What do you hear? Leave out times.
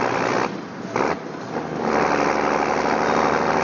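Mercedes-Benz MB-trac 1100 turbo tractor's OM366A turbo-diesel six running under way, heard close to the exhaust stack.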